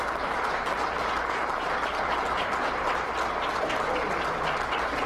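Audience applauding, many hands clapping at once in a steady, sustained round.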